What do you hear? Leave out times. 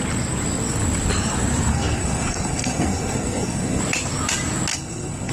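Sharp clicks of cooked giant African snail shells being handled and knocked together.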